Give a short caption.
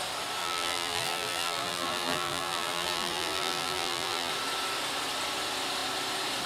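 iRobot Roomba 532 robot vacuum cleaning a wooden floor: the steady whirr of its vacuum motor and brushes, with a thin, steady high whine running through it.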